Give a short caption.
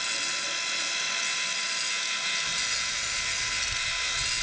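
Milwaukee cordless angle grinder spinning up at once and running steadily at full speed, a high whine, while grinding the cut end of an aluminium ski pole smooth.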